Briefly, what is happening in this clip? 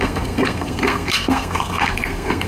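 A person biting and chewing Sichuan-pepper chicken feet.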